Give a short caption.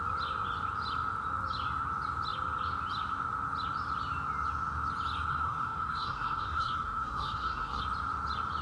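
A dense chorus of Brood X periodical cicadas: a steady, unbroken droning whine, with birds chirping repeatedly over it.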